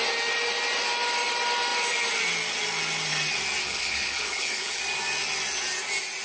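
Angle grinder with a cut-off wheel cutting through steel angle iron: a steady motor whine under a harsh hissing grind of wheel on metal.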